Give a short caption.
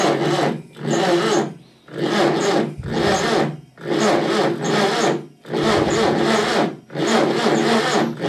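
Starter motor cranking a Reliant Regal 600cc four-cylinder engine on a test bench, first in about ten short bursts.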